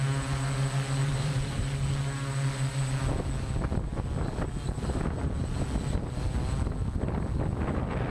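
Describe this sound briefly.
Small multirotor drone's motors and propellers humming steadily in flight.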